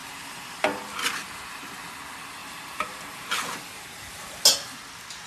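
Food sizzling as it is stir-fried in a wok, with a metal spatula scraping and knocking against the pan about six times, the loudest stroke a little after four and a half seconds in.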